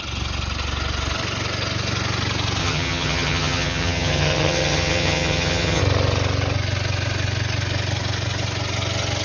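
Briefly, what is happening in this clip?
Jaguar XE's 2.0-litre Ingenium four-cylinder turbodiesel idling steadily, heard close up in the open engine bay. It is making the abnormal noise it has started to make when cold.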